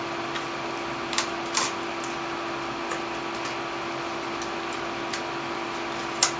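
Plastic clicks and taps from the folding arms of a DJI Mavic Mini drone being swung open by hand: a few short clicks, the sharpest near the end, over a steady hum in the room.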